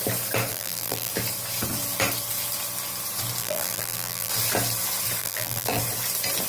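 Ground gongura paste sizzling in hot tempering oil in a kadai while a steel ladle stirs it, with a scrape or knock of the ladle against the pan every second or so.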